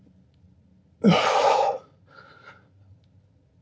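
A man's hard, forceful exhale of effort, under a second long, followed by a couple of faint breaths.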